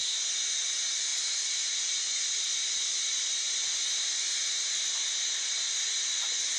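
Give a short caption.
Steady, loud machine noise from a hot-forging line: a high-pitched whine with hiss, with no distinct hammer blows.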